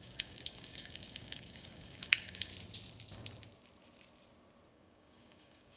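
Water dripping in irregular sharp drops over a low background hum, cutting off suddenly about three and a half seconds in. After that come faint crackles of dried herbs being stripped from their stems by hand.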